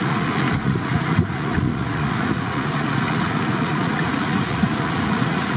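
Steady rush of fast-flowing water churning over rocks, with a brief thump about a second in.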